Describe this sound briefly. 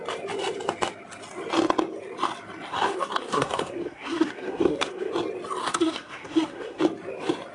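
Freezer frost crunching: a dense run of crackles and crunches coming in uneven pulses.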